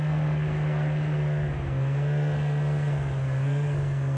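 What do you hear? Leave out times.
Arctic Cat 570cc two-stroke snowmobile engine running under throttle at a steady pitch.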